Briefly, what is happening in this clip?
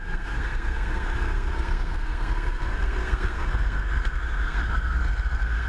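Go-kart engine running hard on track, its pitch sliding down and back up as it comes off the throttle for bends and accelerates out, with a heavy low rumble of wind and vibration on the onboard microphone.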